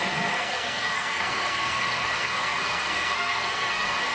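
Handheld electric heat gun running steadily, blowing hot air onto the socket's cable wiring: a constant rush of air with a faint whine.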